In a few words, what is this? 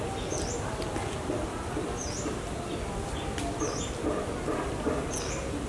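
bird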